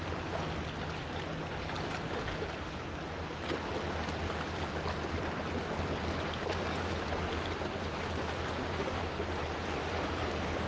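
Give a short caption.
Low steady hum of a large ship's engine over waves washing and wind on the microphone.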